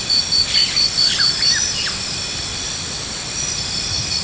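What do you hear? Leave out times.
Insects singing: a steady high-pitched shrill.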